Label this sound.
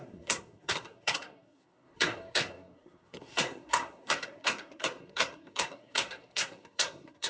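hammer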